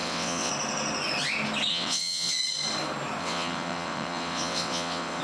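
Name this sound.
parrot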